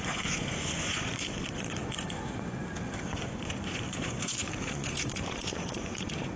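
Young kittens' paws and claws scratching and shuffling on the cardboard floor of a box as one crawls over the others: faint scattered ticks and rustles, with a few sharper clicks in the second half.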